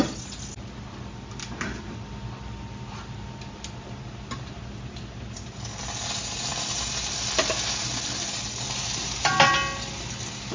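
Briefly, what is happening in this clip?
Chicken leg quarters sizzling in hot oil in a skillet as they sear.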